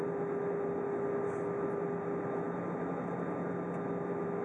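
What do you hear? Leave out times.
Airbus A320 cabin noise heard at a window seat over the wing: a steady rush of jet engine and airflow with a constant hum, as the airliner descends on arrival.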